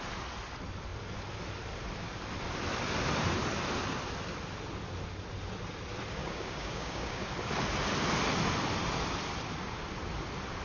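Sea waves washing ashore: a steady rush of surf that swells twice, about three and a half seconds in and again around eight and a half seconds in.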